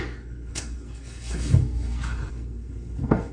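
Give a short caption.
About five light clicks and knocks of kitchen items being handled and set down on a stone countertop, spread through the stretch.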